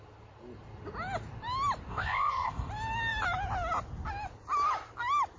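Puppy whining on the leash: a series of short, high, arching whines that starts about a second in, with one longer drawn-out whine in the middle. It is a protest at being led on the leash.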